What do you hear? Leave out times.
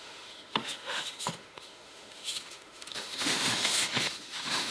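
Kitchen knife tapping and clicking on a wooden cutting board while raw shrimp are cut and cleaned.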